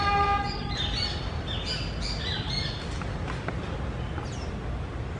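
Amazon parrots calling: a loud steady-pitched note lasting about a second, then a quick series of short sweeping chirps that thins out after about three seconds. A steady low rumble runs underneath.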